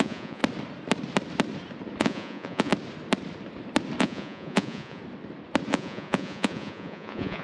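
Aerial fireworks: sharp bangs at irregular intervals, two or three a second, over a continuous crackling hiss from a sky full of glittering white stars. The bangs ease off briefly near the end.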